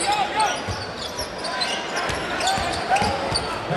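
A basketball bouncing several times, at uneven intervals, on a hardwood court under the steady murmur of a large arena crowd.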